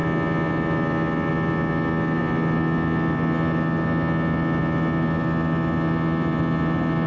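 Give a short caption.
Airbus A321 cabin noise in flight over the wing: the jet engines and airflow make a steady drone with several constant tones held through it.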